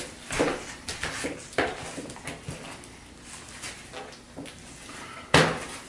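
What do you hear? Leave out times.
A bicycle tyre being worked onto a wheel rim by hand: rubber rubbing and flexing against the rim with irregular clicks and knocks.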